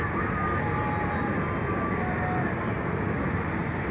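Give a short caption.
Steady rumble and rush of a passenger ferry's engines and the water along its hull, with faint snatches of voices now and then.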